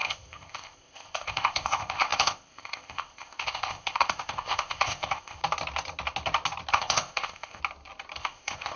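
Computer keyboard being typed on: runs of rapid keystrokes with a couple of brief pauses.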